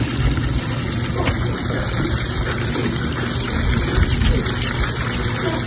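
Small tiered garden fountain with water trickling and splashing steadily into its bowls.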